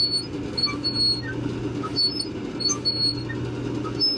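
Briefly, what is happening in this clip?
Coin-operated kiddie ride train by National Entertainment Network running.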